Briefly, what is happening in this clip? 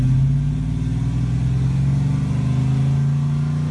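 Toyota 4Runner's 4.7-litre V8 through an aftermarket dual-tip exhaust.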